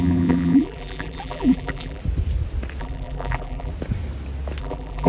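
Footsteps on a wet concrete path, a series of small knocks in the middle, after a brief low voice-like sound that rises in pitch about half a second in and a short falling one about one and a half seconds in.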